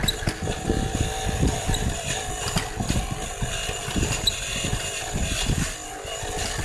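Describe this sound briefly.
Electric mountain bike motor whining steadily under load on an uphill dirt-trail climb, over a rough, uneven low rumble of wind and tyres on the dirt.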